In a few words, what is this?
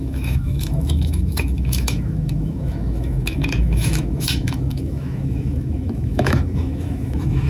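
paper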